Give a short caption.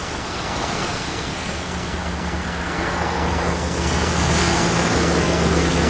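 Small surf breaking and washing up a sandy beach.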